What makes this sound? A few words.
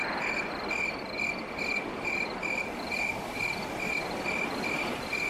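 cricket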